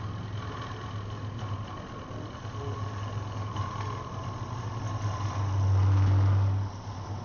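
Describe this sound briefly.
Wood lathe running while a turning gouge cuts the outside of a spinning wooden vase blank: a rough cutting noise of shavings peeling off, over a steady low hum.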